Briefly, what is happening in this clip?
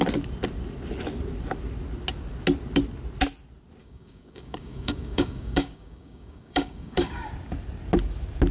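Hard shells of river crabs clicking and knocking against each other and the vessel as the crabs are handled and cleaned: irregular clusters of sharp clicks.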